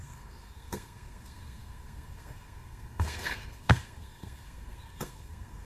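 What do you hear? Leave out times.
A basketball drops through the hoop's net with a short rustle.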